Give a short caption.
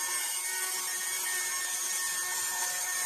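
Electric chipping hammer hammering rapidly as it breaks old tiles and mortar off a concrete wall.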